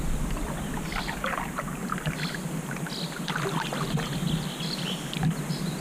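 Canoe paddle strokes in calm river water: soft, irregular splashes and drips as the blade dips and pulls, with a couple of light knocks about four and five seconds in.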